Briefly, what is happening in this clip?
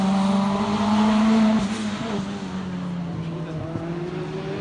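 Hillclimb race car engine revving hard and shifting through the gears, its pitch climbing in steps, dropping back and climbing again.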